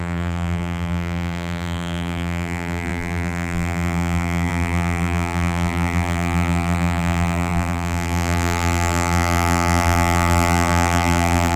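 Small gasoline generators running with a steady drone, growing louder about two-thirds of the way through.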